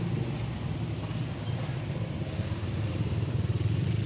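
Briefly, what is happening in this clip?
Motorcycle and car engines running as traffic moves off across a railway level crossing, a steady mixed rumble of engines and tyres.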